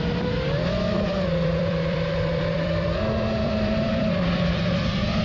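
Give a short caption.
Engine and motor noise from a dirt bike being ridden with a camera drone flying close behind it. The pitch steps and glides up and down as the throttle changes.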